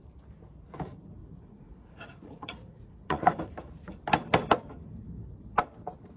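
Sharp taps and knocks of hand tools on lead sheet and a wooden bench: single knocks, then two quick clusters in the middle, the loudest near the middle.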